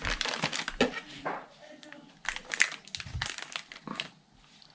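Small clear plastic parts bag crinkling as it is handled, in two spells of crackles.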